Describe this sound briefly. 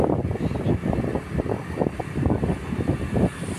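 A moving road vehicle's engine running steadily along a road.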